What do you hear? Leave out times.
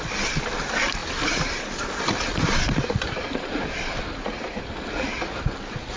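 Mountain bike riding over rough trail: a steady rushing noise with irregular knocks and rattles from the bike taking bumps.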